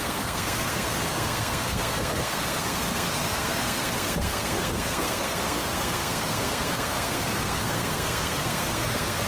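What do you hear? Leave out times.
Steady rushing water from a FlowRider surf simulator, its pumped sheet of water pouring over the riding surface.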